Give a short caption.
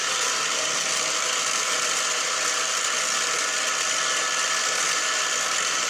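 Steady whir of a machine motor running, with a few constant tones over an even hiss and no change in level.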